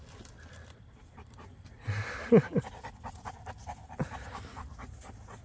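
A Cane Corso panting, open-mouthed, in quick faint breaths.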